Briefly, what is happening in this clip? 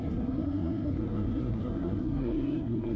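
Motorcycle engine running at steady freeway cruising speed, with wind and road noise, heard from on board the bike.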